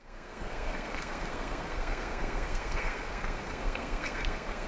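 Shallow creek water running over a riffle, a steady rush that fades in at the start, with a few faint ticks over it.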